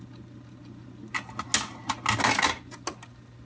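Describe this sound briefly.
Panasonic RS-295US cassette auto changer cycling its changer mechanism.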